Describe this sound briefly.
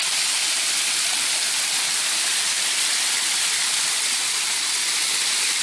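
Small waterfall splashing steadily down a face of layered rock, heard close by as an even rush of falling water.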